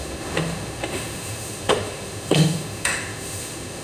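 Flat floor mop with a disposable cleaning sheet pushed across a hard floor: four short knocks and clicks from the mop head and handle, the loudest a little past halfway.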